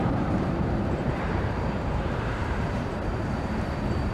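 Steady street-traffic rumble as a Siemens ULF low-floor tram rolls in toward the stop. A faint, steady high whine joins about three seconds in.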